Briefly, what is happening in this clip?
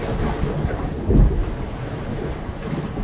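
Wind buffeting the microphone in uneven low rumbles, over the wash of a choppy sea against a small boat, with a few brief knocks.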